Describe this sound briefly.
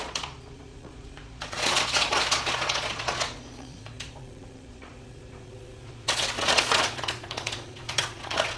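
A plastic bag of shredded cheese rattling and crinkling as a hand digs into it to sprinkle cheese. It comes in three bouts of crackling.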